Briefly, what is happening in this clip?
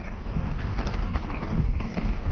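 Wind rushing over the microphone as a Trek Remedy 7 full-suspension mountain bike is ridden down a rough trail, with tyre noise and frequent knocks and rattles from the bike over bumps.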